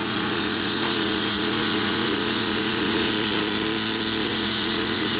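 Alpha .28-class nitro engine of an RC buggy running steadily at a fast idle, its note unchanging; the engine is still being broken in.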